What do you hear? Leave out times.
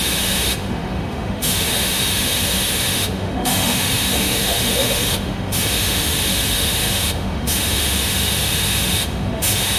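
TIG (gas tungsten arc) welding arc on a 316 stainless steel tube, giving a steady hiss.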